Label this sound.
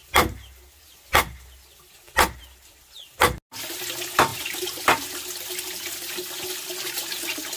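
hammering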